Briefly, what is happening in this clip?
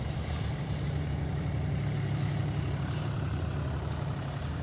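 Mahindra 930 combine harvester's diesel engine and threshing machinery running steadily while it cuts ripe rice.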